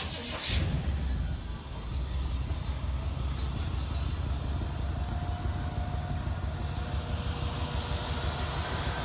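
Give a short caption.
1953 Chevrolet panel truck's inline-six engine being started.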